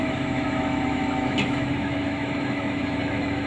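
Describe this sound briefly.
Truck crane's diesel engine running steadily during a heavy lift, a constant drone with an even pitch.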